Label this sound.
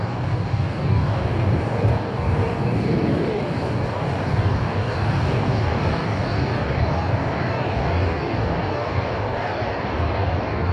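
jet airliner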